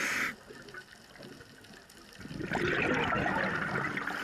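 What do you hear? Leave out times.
Underwater breathing through a scuba regulator.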